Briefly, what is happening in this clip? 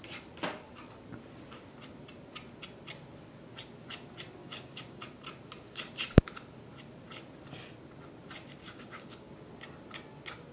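Paintbrush dabbing and scratching glitter paint onto a wooden plaque.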